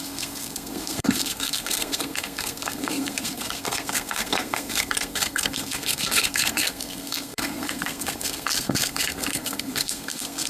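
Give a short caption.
Close-miked chewing and crunching of soy-marinated stone crab and rice, many small wet clicks.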